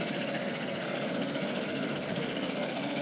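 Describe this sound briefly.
Mobile crushing plant running steadily: diesel engine noise mixed with the rattle and clatter of concrete rubble being crushed, and crushed gravel pouring off a conveyor onto a stockpile.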